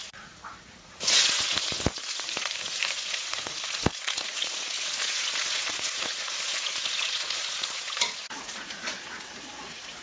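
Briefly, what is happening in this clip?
Sliced onions and whole spices sizzling in hot oil in an iron kadai over a wood fire.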